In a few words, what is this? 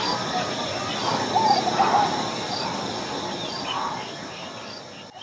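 birds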